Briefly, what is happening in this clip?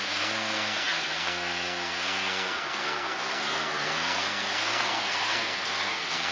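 Ford Ranger pickup's engine revving up and down again and again as its rear wheels spin in mud, the pitch rising and falling several times over a steady rush of noise.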